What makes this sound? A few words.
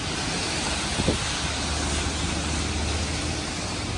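traffic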